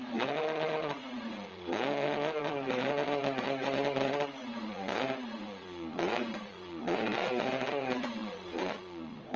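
Yamaha RX-King's 135 cc two-stroke single-cylinder engine free-revved at standstill, throttle blipped over and over with each rev falling back toward idle. One rev is held for a couple of seconds from about two seconds in, and another near the end.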